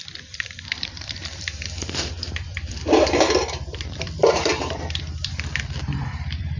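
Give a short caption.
Hot oil sizzling and crackling in an aluminium kadai as dried red chillies fry with mustard seeds, curry leaves and shallots for a tempering, with a steady run of sharp pops and spits.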